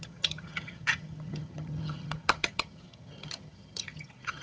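Chicken eggs being cracked open by hand over a stainless steel bowl: a scatter of faint, sharp shell cracks and ticks, over a low steady hum.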